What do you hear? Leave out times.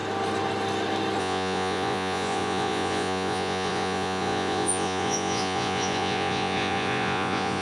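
Metal lathe running while a twist drill in the tailstock bores through a spinning aluminium spacer: a steady hum of the motor and gearing with the hiss of the drill cutting.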